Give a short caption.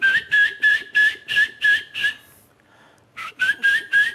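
A man imitating a turkey's gobble with his mouth.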